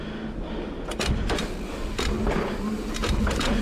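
Mountain bike rolling down a flight of steps: about half a dozen sharp knocks and rattles as the wheels drop off the steps, starting about a second in, over wind rumble on the microphone and a faint steady hum.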